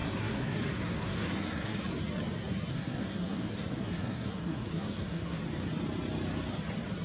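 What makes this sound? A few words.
background noise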